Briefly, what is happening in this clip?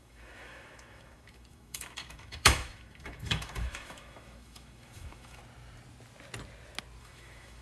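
An exterior door with a lever handle and deadbolt being unlocked and opened.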